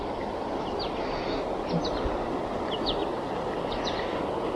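Steady rush of a flowing stream, with scattered short, quick chirps of small birds above it.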